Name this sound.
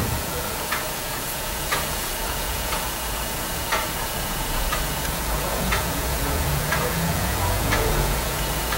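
ticking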